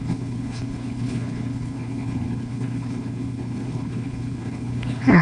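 Steady low electrical hum with a couple of faint scratches of a coloured pencil on paper early on.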